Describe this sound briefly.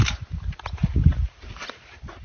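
Irregular low rumbling and bumping on the microphone of a handheld phone filming outdoors, with a few brief rustles.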